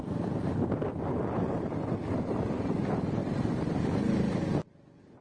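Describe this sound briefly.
Wind buffeting the microphone over the running engine and road noise of a Euro Motor motorcycle being ridden at a steady pace.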